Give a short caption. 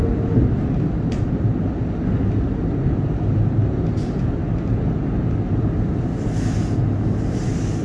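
Cabin sound of a Siemens Nexas electric suburban train running: a steady low rumble throughout.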